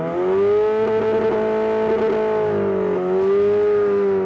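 Rock-crawler buggy's engine revved hard and held at high revs, the pitch dipping briefly near the start and again about three seconds in, as the driver spins the soaking-wet front tires to burn them clean.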